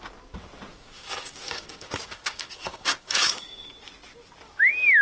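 Rotten pine stump wood cracking and tearing as a hatchet is hammered and pried into it, with scattered knocks and a loud splintering crack just before three and a half seconds in. Near the end a loud high squeal glides up and then falls.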